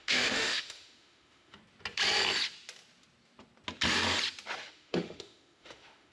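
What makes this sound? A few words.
impact driver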